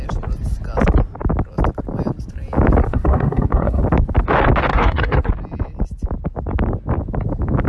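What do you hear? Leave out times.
Wind buffeting a phone's microphone outdoors: loud, gusty rumbling that swells and drops unevenly.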